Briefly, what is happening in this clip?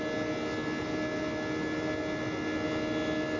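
Airbus A319 cabin noise during climb-out, heard from inside the cabin: a steady jet-engine roar with several unchanging whining tones layered over it.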